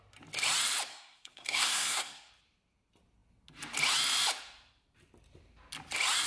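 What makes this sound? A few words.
power drill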